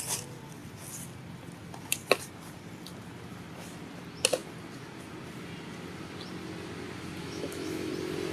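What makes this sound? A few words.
ambience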